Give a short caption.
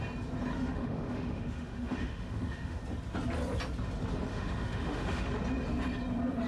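Diesel-hauled heritage train running, heard from inside a carriage: a steady rumble with the wheels clicking over the rail joints.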